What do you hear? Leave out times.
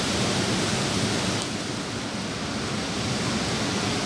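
Steady rain falling onto a swimming pool and the foliage around it, a continuous even hiss.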